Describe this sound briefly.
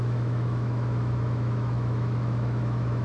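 Bathroom exhaust fan running with a steady low motor hum.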